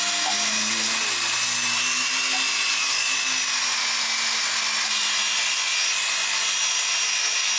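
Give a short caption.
Electric rotary polisher running steadily, its buffing pad working on a plastic headlight lens.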